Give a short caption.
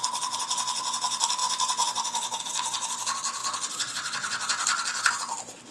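Manual toothbrush scrubbing teeth with toothpaste, a soft, quick back-and-forth brushing.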